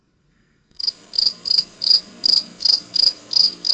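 A high-pitched chirp repeated evenly about three times a second, starting about a second in and stopping abruptly.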